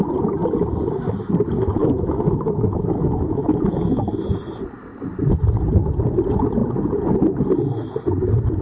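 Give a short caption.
Underwater sound of a scuba diver breathing through a regulator: long runs of low, gurgling exhaled bubbles, broken by short lulls, with brief faint hisses of inhalation between breaths.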